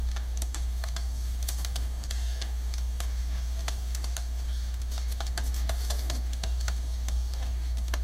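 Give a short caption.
Light, irregular clicks and taps of a stylus writing by hand on a tablet, over a steady low electrical hum.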